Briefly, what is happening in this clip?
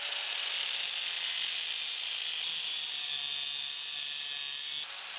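Angle grinder spinning up and cutting notches into a steel foot-peg rod.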